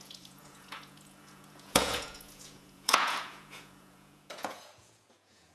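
Food preparation on a tabletop: a handful of sharp knocks and clatters, the two loudest about two and three seconds in, over a steady low hum.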